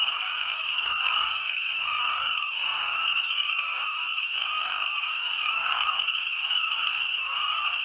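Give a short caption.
A chorus of spadefoot toads.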